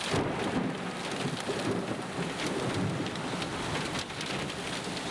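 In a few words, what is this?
rain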